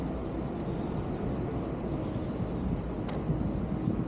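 Outdoor city street noise: a steady low rumble of traffic, with a short click just after the start and a fainter one about three seconds in.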